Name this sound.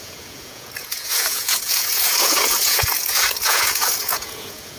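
footsteps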